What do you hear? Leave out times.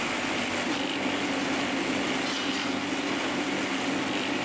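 Newlong automatic bag-sewing machine running at speed, its sewing head stitching continuously: a steady, even mechanical whir with a constant hum underneath.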